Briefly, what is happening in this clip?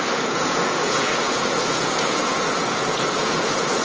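Steady hissing background noise with a strong high band.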